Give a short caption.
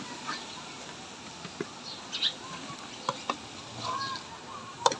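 Wire frying skimmer clinking and scraping against an aluminium wok as fried papads are scooped from hot oil.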